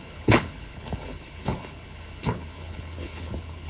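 A few short knocks and scuffs as a car floor mat is laid on a concrete floor and a person gets down onto it, the loudest about half a second in, over a low steady hum.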